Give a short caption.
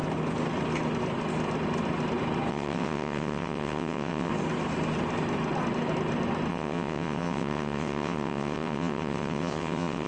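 Volvo B10BLE bus's rear-mounted six-cylinder diesel engine idling steadily with the bus standing still, heard from inside the bus, with a constant low hum and a few faint clicks.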